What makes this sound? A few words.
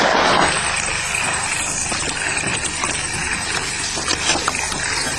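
shotgun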